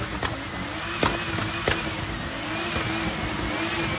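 Drift car's engine held at high revs during a burnout, its pitch wavering slightly, with four sharp exhaust bangs as flames shoot from the exhaust.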